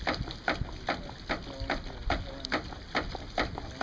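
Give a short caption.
Homemade hydraulic ram pump cycling with a quick, even rhythm of clacks, each beat a pulse of its water-hammer cycle, while its pulsed output runs into a plastic gallon jug.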